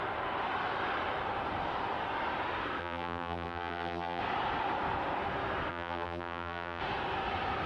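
Airbus A330-300 jet airliner's engines at taxi power: a steady whine over a broad hiss as the aircraft taxis.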